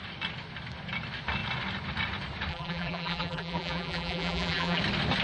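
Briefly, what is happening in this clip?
Saxon IV K narrow-gauge steam locomotive drawing close and passing slowly on snow-covered rails. Steam hisses, with dense crackling and crunching from the wheels and running gear going through the snow, growing louder as it comes alongside.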